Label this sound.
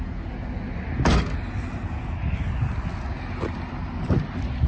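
car door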